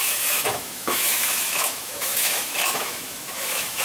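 Hairbrush strokes through long hair: soft repeated swishes, about one a second.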